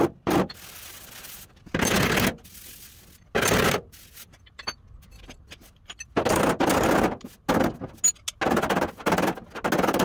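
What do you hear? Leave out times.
Metal hammering on the steel rear fender of a 1953 Chevy truck: short bursts of rapid sharp blows.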